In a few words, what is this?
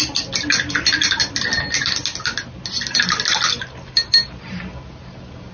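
clinking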